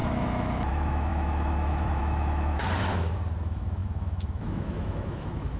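Tuk-tuk's small engine running as it drives along, its note dropping about a second in. A short hiss comes near three seconds, and the engine then falls to a lower, uneven idle as the tuk-tuk slows to a stop.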